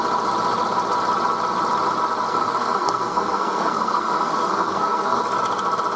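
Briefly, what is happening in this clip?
1938 Bridgeport M-head milling machine running steadily.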